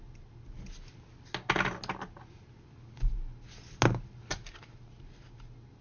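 Pen scratching on paper while writing, with a few sharp clicks and a soft bump from the pen and hand on the desk. The loudest event is a single sharp click about four seconds in.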